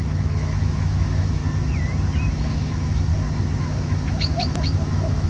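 Night ambience: a steady low rumble with faint, scattered bird calls over it, short chirps and glides. A brief cluster of sharp clicks comes about four and a half seconds in.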